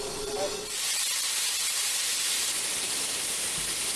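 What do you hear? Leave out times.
Steam hissing from the boiler of a Lombard steam log hauler.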